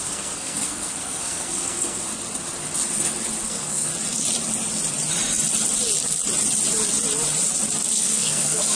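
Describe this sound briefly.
Horizontal flow-wrapping packing machine running, a steady mechanical noise with a strong high hiss, with workshop voices underneath.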